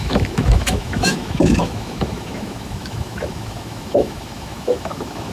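A few light knocks and bumps of someone moving about and handling gear on a small fishing boat, over faint low background noise.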